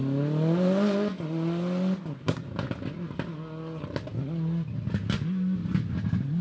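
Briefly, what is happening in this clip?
Rally car engine at high revs, pitch climbing and dropping several times as it shifts up through the gears. The revs fall away as the car lifts off for corners, with a run of sharp pops in the later part.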